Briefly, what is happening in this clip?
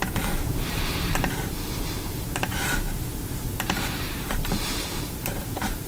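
Computer mouse and keyboard clicks, scattered and irregular, some in quick clusters, over a steady low hum.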